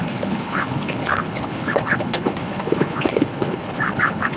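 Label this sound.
duck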